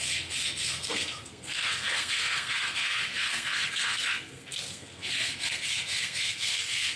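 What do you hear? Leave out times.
Small plastic hand brush scrubbing a wet, soapy concrete floor in quick back-and-forth strokes.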